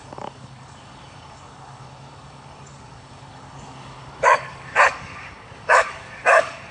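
A dog barks four times in two quick pairs while running an agility course, starting about four and a half seconds in.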